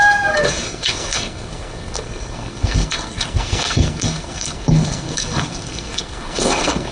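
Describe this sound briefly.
Close-up eating sounds: wet chewing, lip smacks and small clicks as rice and fish curry are eaten by hand from a metal plate.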